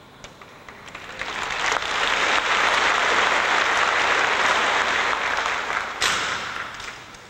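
Audience applauding, swelling over a couple of seconds, holding, then dying away near the end. A few sharp clicks stand out over it.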